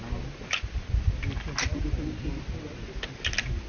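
A few sharp clicks over a quiet background: one about a second in, another near the middle, and a quick group of three near the end.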